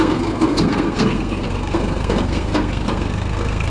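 Farm tractor engine running steadily as the tractor drives past towing a small trailer, with a few sharp knocks over the engine.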